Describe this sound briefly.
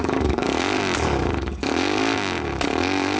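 Straight-piped 2009 Suzuki DR-Z400SM single-cylinder four-stroke engine revved over and over in place, its pitch climbing and falling with each blip of the throttle, with crackling pops between revs from the open exhaust backfiring.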